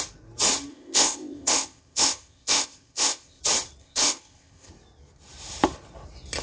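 Wheat grain being tossed and shaken in a large steel plate to clean it: about nine rhythmic swishes, two a second, that stop about four seconds in, then one sharp click.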